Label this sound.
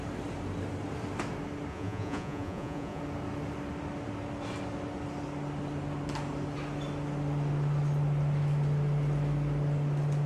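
factory machinery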